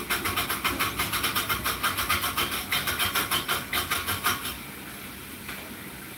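Hand-cranked Saladmaster food processor slicing celery: the cone blade shaves the stalk in a fast, even rasping rhythm, which stops about three-quarters of the way through, leaving a faint hiss.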